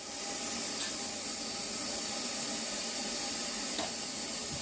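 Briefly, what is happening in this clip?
Passenger carriages rolling past on the rails, a steady low rumble.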